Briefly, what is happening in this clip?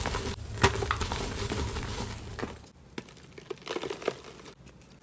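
Hands squeezing and crushing blocks of gym chalk in a tray of loose chalk powder: dense crumbly crunching and crackling with sharp little snaps.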